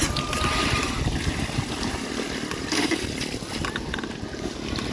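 Wind rumbling on the microphone over water around a small boat, with a few light knocks and splashes near the start and again about three to five seconds in.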